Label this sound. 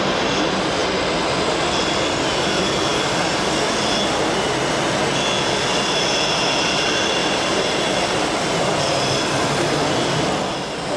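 hall ambience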